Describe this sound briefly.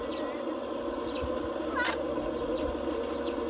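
Radio-controlled Cat D10T bulldozer model crawling forward on its tracks, with a steady mechanical hum.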